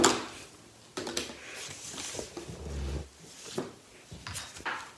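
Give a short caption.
Scattered knocks, clicks and rustles of objects being picked up and moved about on a hard countertop.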